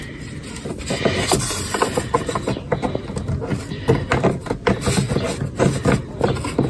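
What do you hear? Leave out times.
Small clicks and scrapes of fingers working a clear plastic number-plate light lens into its housing.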